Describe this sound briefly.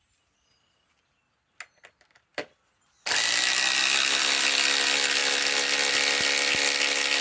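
Cordless impact drivers hammering 6-inch lag screws into thick lumber, in two runs.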